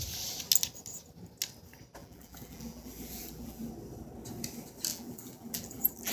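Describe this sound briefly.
Clear plastic exercise ball with a guinea pig inside rolling over a tile floor: the animal's feet patter on the plastic, with irregular light clicks and knocks as the ball moves.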